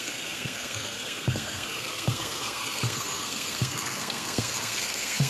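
A steady rush of running water, like a stream, with a soft low thump repeating about every three-quarters of a second. A few short high chirps come in near the end.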